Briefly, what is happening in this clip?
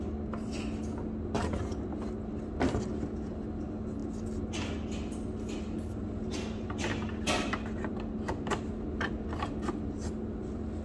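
Wooden flat-pack panels of a rabbit castle being fitted and knocked together by hand: irregular sharp knocks and clicks, a few of them much louder, over a steady low hum.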